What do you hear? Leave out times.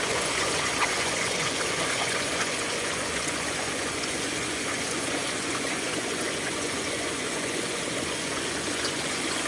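Shallow stream water gushing and splashing through a gap between rocks, a steady rushing noise.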